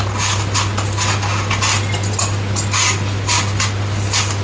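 Apple being peeled with a sharp handheld peeler: short, faint scraping strokes, about two a second.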